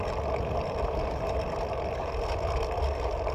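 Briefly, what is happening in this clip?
Steady wind rush and tyre rumble from a bicycle rolling along an asphalt street, picked up by a handlebar-mounted camera.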